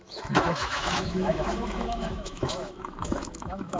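A motor vehicle's engine running with a low, steady rumble, after a brief burst of noise about half a second in. Faint voices are heard over it.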